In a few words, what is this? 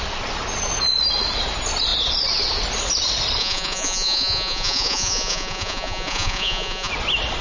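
bird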